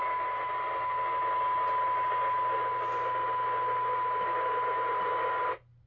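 A radio receiver's speaker plays a steady 1 kHz test tone buried in hiss: a weak test signal, a fraction of a microvolt, sitting right at the receiver's threshold. Near the end the tone and hiss cut off suddenly as the squelch closes and the signal drops out.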